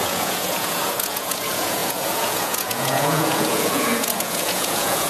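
LEGO Technic ball-lifting mechanism driven by several Power Functions motors: a steady buzzing whir of motors and gears, with scattered plastic clicks and clatter.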